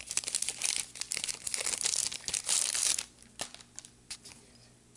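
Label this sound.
plastic packaging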